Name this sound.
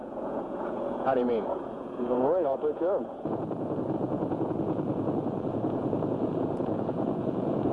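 voices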